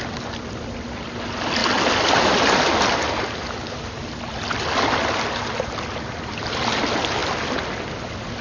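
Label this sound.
water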